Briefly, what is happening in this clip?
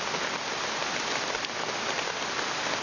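Steady rushing of a waterfall and rain-swollen mountain stream, mixed with falling rain.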